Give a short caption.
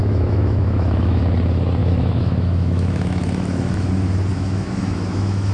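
A motor vehicle's engine running with a steady low drone.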